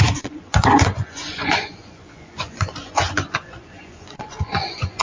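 Typing on a computer keyboard: irregular key clicks in short runs, with brief pauses between them.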